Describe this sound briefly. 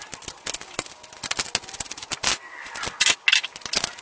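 Many light, irregular clicks and clatters of small plastic model parts being handled, pried apart and set down as 1/64-scale New Holland combines are taken apart.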